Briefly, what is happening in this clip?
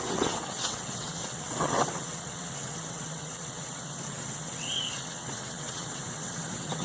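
Steady high-pitched drone of insects.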